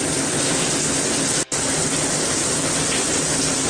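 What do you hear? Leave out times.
Steady rushing of water, as from a running tap or aerated water in a tub.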